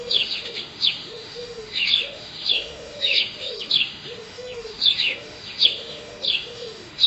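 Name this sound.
birds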